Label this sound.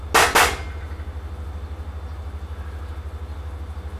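spice jar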